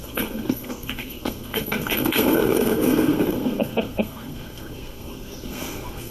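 A kitten pawing and scratching at the cardboard scratch pad of a plastic ball-track cat toy, with rustling and a quick run of sharp clicks and taps in the middle, a few separate clicks following.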